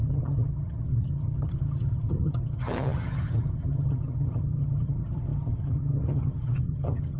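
A cast net thrown from the boat's bow lands on the water about two and a half seconds in, a short splashing hiss, over the steady low hum of the boat's idling motor.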